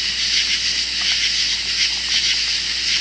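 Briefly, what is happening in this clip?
Steady, high-pitched chorus of night insects, an unbroken shrill hum.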